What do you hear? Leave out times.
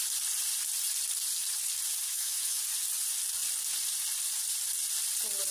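Chopped onion, tomato and green chilli sizzling in hot mustard oil in a non-stick wok, stirred with a wooden spatula.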